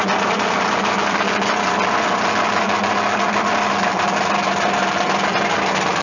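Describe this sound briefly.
2001 Mercury Pro XB 250 EFI V6 two-stroke outboard running steadily at idle with its cowling off, fed cooling water from a hose.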